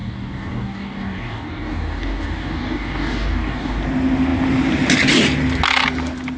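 A black cat hissing twice in short bursts, about five and six seconds in, over a steady low rumble. The hisses are a defensive warning at a dog close by.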